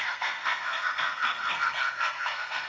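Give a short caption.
Steam sound decoder in an HO scale brass steam locomotive playing a rapid, even chuff through the model's small speaker as the engine runs along the track.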